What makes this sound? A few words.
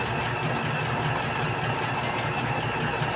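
sewing machine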